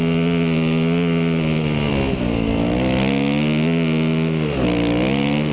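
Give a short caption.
Yamaha WR400F's single-cylinder four-stroke engine pulling hard up a sand dune, its revs dipping and climbing again several times.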